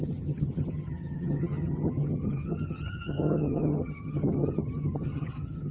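Wind gusting and buffeting the microphone. From about half a second in, a faint wavering tone rises and then falls for some four seconds.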